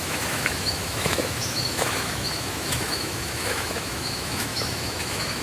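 Insects trilling on one steady high note in short stretches that break off and start again, over soft outdoor background noise with faint footsteps on wet ground.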